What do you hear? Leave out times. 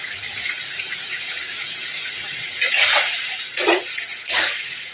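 Yogurt gravy with fried pointed gourds simmering in a metal kadai, a steady bubbling hiss.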